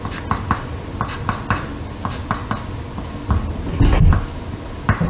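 Pencil writing on paper: faint, quick scratchy strokes and small taps as letters and dots are drawn. A brief low, louder sound comes about three and a half seconds in.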